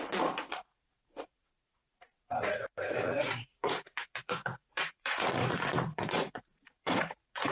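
Microphone handling noise heard through a video call: irregular bumps, knocks and rustling in several bursts, each cut off abruptly, as a headset and microphone are fiddled with and adjusted.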